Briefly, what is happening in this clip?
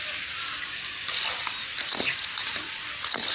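A bamboo skewer holding a grilled fish being handled and turned over a charcoal fire.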